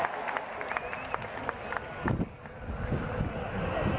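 Outdoor crowd of spectators chattering, with scattered hand claps in the first couple of seconds and a dull thump about halfway through.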